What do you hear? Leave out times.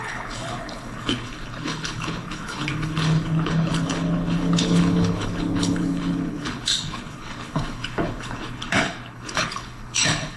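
Kitchen clatter: dishes, pans and utensils knocking and clinking at irregular intervals.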